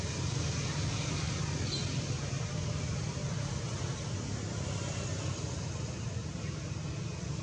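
Steady low rumble of outdoor background noise, even in level throughout.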